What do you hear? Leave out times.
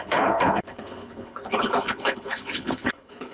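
Gloved hands working on a steel oil drum, making irregular scratching, rubbing and light clicks as rubber edge trim is pressed onto the metal rim.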